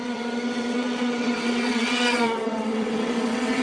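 Several 49cc prototype dirt-bike engines at high revs as the bikes ride past close by. One steady engine note holds throughout, while other engine notes rise and fall as riders accelerate past, and the sound grows louder toward the end.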